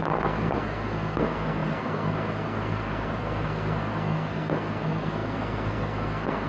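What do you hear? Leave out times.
Aerial fireworks shells bursting: scattered sharp bangs throughout.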